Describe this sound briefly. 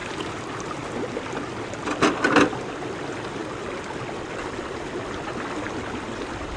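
Shallow stream running and trickling over rocks, a steady wash of water. Brief splashes break through now and then as a person wades in the water.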